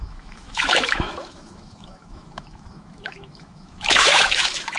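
Kayak paddle splashing in the water in short strokes: one splash about a second in and two longer ones near the end.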